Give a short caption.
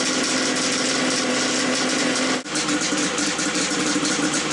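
Polaris XLT 600 snowmobile's two-stroke engine starting up and running, its pitch wavering and gliding up and down, with the engine freshly rebuilt with a new head gasket and run to burp air out of the refilled cooling system.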